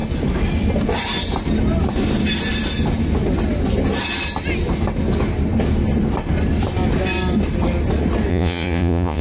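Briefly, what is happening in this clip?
Benapole Express intercity passenger coaches rolling past on the rails, a steady rumble of wheels and bogies.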